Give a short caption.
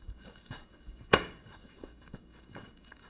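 Kitchen utensils and dishes being handled during baking prep: scattered clinks, taps and scrapes.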